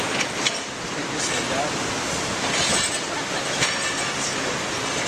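Hydraulic demolition crusher on an excavator working concrete rubble and reinforcing steel: continuous grinding and scraping with many sharp cracks and a couple of brief metallic squeals.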